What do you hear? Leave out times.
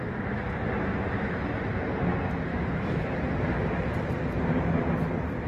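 Jet airliner engines running with a steady, even rumble that does not rise or fall.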